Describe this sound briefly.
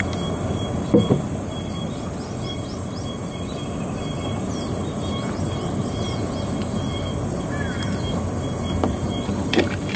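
A knife cutting small green shikuwasa citrus on a wooden plate.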